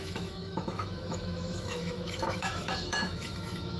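Metal spoon stirring flour into milk in a ceramic bowl, mixing a slurry, with irregular light clinks of the spoon against the bowl, a few sharper ones in the second half.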